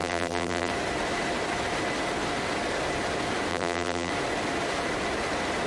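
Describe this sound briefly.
Steady, loud roar of an An-12 transport's four turboprop engines and the rushing air at its open cargo ramp in flight, with two constant whining tones running through it.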